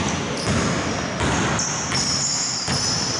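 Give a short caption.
A basketball being dribbled on a hardwood gym court, bouncing in a steady rhythm with echo from the hall.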